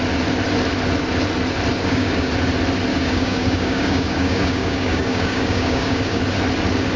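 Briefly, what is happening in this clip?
Cab interior of a 060-DA (LDE2100) diesel-electric locomotive under way: its Sulzer diesel engine runs with a steady hum over the rumble of the wheels on the track.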